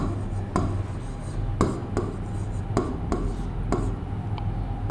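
Pen tip tapping and scratching on an interactive whiteboard's screen as a word is handwritten: a string of faint, irregular clicks.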